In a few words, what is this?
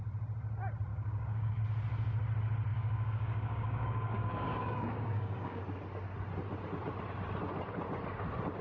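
diesel train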